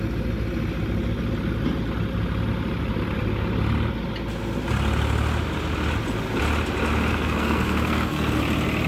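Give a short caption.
Diesel engines of a JCB 3DX backhoe loader and a Swaraj 735 FE tractor running steadily while the backhoe loads soil into a steel tractor trolley.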